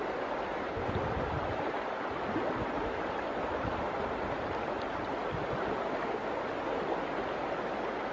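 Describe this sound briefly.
Shallow, stony river flowing steadily, a continuous rush of water over rocks.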